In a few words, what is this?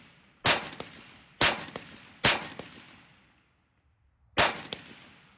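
rifle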